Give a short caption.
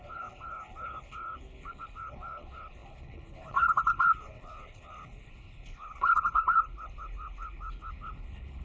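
Zebra dove (perkutut) singing: rapid runs of short cooing notes.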